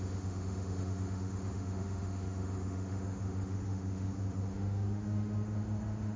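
A vehicle engine running steadily with a low drone, its pitch rising slightly about five seconds in.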